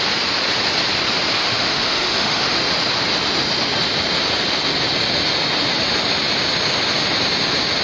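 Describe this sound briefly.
JETPOL GTM100 micro jet engine running steadily at idle: a constant high turbine whine over a loud, even rush of intake and exhaust noise.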